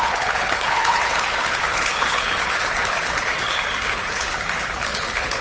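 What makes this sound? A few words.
applause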